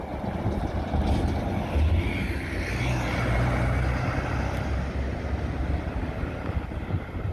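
A coach's diesel engine running as it drives past and away. It is loudest about one and a half to three and a half seconds in, with a higher whine rising and falling over it, then fades as the coach pulls away.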